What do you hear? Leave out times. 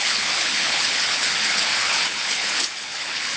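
Heavy rain pouring steadily: a dense, even hiss of rain on stone paving and puddles.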